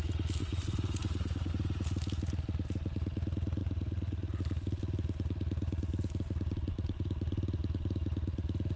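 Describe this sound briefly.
2009 Honda CRF150F's single-cylinder four-stroke engine idling steadily.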